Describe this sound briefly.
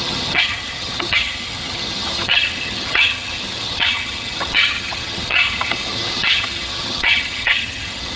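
Two wooden bo staffs clacking against each other in a two-man staff drill.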